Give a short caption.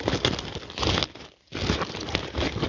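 A woven plastic sack crinkling and rustling in irregular bursts as a hand shifts the freshly caught fish inside it.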